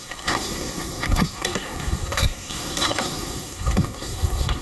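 Manual clamshell post-hole digger (boca de lobo) being driven into damp earth: a series of faint thuds and scrapes, about one a second, as the blades bite into the soil and are worked in the hole.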